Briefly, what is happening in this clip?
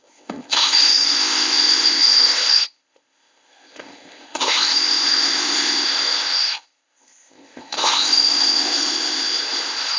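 Cordless drill boring pilot holes through a piano hinge's screw holes into wood.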